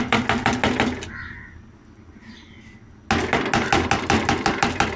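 A metal spoon rapidly knocking and scraping against a bowl as rice is pushed out of it into a pot, about seven quick clicks a second. The clicks come in two runs, stop for about two seconds in the middle, and start again.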